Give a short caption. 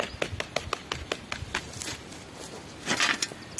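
Wood ash being sifted through a handheld metal mesh sieve over a galvanized bucket.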